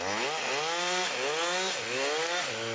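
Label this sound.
chainsaw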